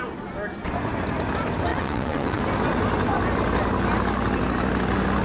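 Dirt-track modified race cars' engines running at racing speed around the track, heard as a dense, steady rumble from the grandstand. A moment of PA announcer speech sits at the very start.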